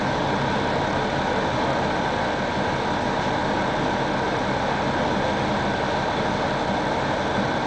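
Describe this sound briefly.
Detroit Diesel Series 60 diesel engine of a 2002 Neoplan AN-460 articulated bus running steadily.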